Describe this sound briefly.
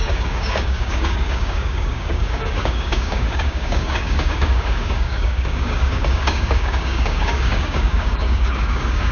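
CSX freight train rolling past.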